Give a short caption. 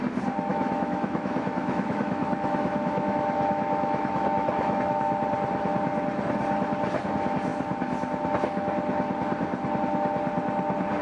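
Passenger train running, heard on board: a steady rumble and rattle of the coach on the track.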